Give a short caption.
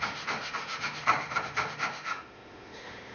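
Hand tools rubbing and scraping on wood in short, quiet strokes.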